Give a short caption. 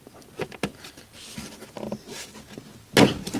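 Nissan Micra's plastic footwell kick-panel trim being pried loose: scattered light clicks and taps.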